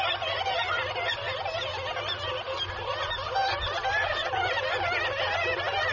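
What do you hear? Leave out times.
Black-legged kittiwake nesting colony calling: many overlapping cries at once.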